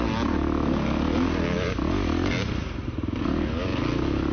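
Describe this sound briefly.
2023 KTM 350 XC-F's single-cylinder four-stroke engine running hard under constantly changing throttle on tight dirt single track, its pitch rising and falling with the rider's inputs.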